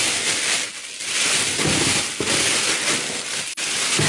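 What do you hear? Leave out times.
Thin plastic freezer bag of frozen soaked chickpeas being handled and squeezed.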